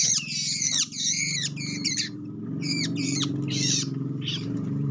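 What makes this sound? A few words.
shrike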